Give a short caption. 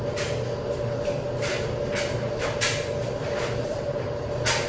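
Steady low electrical hum with a constant higher tone, and a few soft brief rustles at irregular moments as hands move.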